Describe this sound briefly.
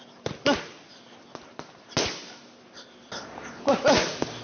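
Boxing gloves smacking into Thai pads during pad work: a series of sharp slaps.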